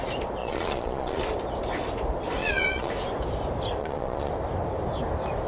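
A domestic cat meows once, a short call about halfway through, over a steady low hiss.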